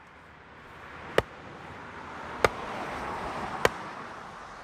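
Sledgehammer blows on a wooden 4x4 post: three sharp, even strikes about 1.2 seconds apart. A soft rush of background noise swells and fades between the blows.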